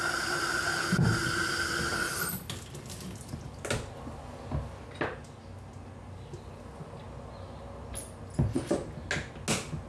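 Tap water running into a plastic calf feeding bottle for about two and a half seconds, then shut off; afterwards, scattered knocks and clunks as the bottle is handled in the sink, several close together near the end.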